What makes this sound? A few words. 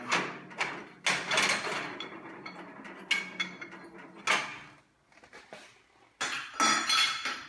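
grill rods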